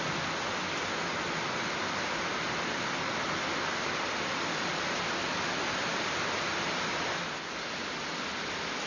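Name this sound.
noise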